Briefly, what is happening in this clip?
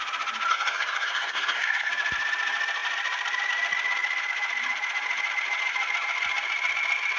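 Class 20 diesel locomotive sound from an N gauge model's DCC sound decoder, played through the model's tiny speaker, thin with little bass: the English Electric engine clattering evenly just after start-up.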